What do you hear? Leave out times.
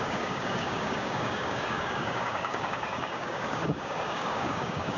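Freight train of loaded double-deck car-carrier wagons passing close by: a steady clatter of wheels on the rails.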